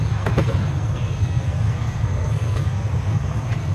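Outdoor background: a steady low rumble with a thin, steady high insect drone, and a couple of soft clicks about half a second in.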